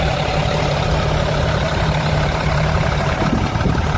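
Isuzu FRR110-260 truck's 260-horsepower diesel engine idling steadily with its power take-off engaged for the jetting pump. A few low knocks near the end.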